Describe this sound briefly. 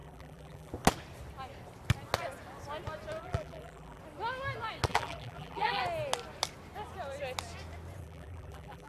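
Hands striking a volleyball during a beach volleyball rally: a handful of sharp smacks.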